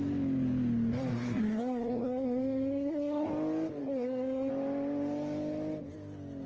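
Historic rally car's engine running hard at high revs as the car drives the stage. Its note climbs steadily, dips briefly about four seconds in, climbs again, then drops and gets quieter about six seconds in.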